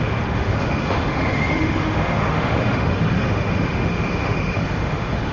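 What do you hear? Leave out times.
Manifest freight train of covered hopper cars rolling across a street grade crossing, a steady rumble of wheels on rail.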